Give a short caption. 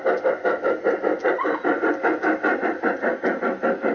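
The steampunk pram's steam-engine effect runs with a fast, even chugging.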